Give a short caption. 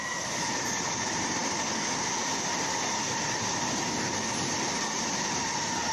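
A Sydney Trains H set (OSCAR) electric train approaches and runs past close by, growing louder as it nears.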